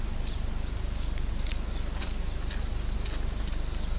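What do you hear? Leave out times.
Wind on the microphone as a low steady rumble.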